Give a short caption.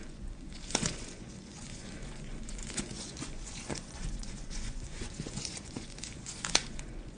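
Disposable gloves rubbing and squeezing a silicone pimple-popping practice pad, with soft crinkling and scattered small clicks.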